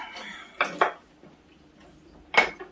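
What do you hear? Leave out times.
Cutlery clinking and knocking against dishes during a meal, a string of separate sharp clinks, a few with a short ring.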